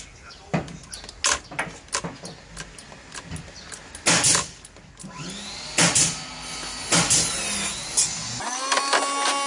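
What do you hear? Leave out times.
Irregular clicks and knocks from hands working on a Honda PCX's front brake master cylinder and lever during brake bleeding.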